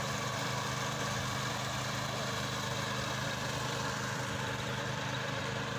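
Small petrol engine of a walk-behind fodder reaper running steadily at an even speed as the machine cuts grass.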